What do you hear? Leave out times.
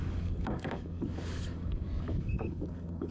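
Aboard a fishing kayak at sea.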